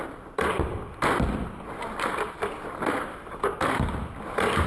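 Two repeating crossbows, a 3D-printed Mini Adder and a Stinger Compact, rapid-fired and recocked, played back slowed down. The result is a series of loud sharp clacks and thuds, roughly one every half second to second, each dying away slowly.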